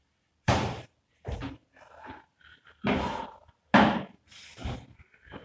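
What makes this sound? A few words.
footsteps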